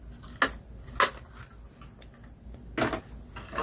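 Small hard objects being handled: two sharp clicks about half a second apart near the start, then two softer rattling knocks about three seconds in.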